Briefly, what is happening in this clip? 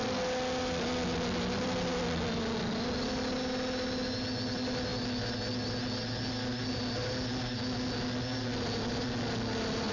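DJI F450 quadcopter's E300 brushless motors and propellers whining steadily in flight, heard from the camera on board, over a rushing noise of air.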